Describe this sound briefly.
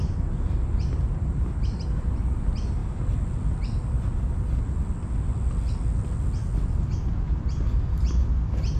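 Outdoor ambience.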